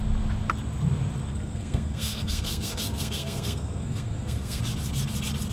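Fine-grit sandpaper wet sanding the new clear coat on a BMW E39's body panel by hand. About one and a half seconds in it settles into quick, rhythmic back-and-forth strokes.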